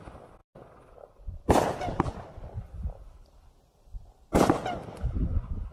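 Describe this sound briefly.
A 500-gram consumer firework cake firing shot after shot.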